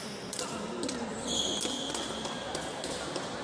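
Table tennis ball clicking sharply off paddles and the table, a handful of quick taps at uneven spacing.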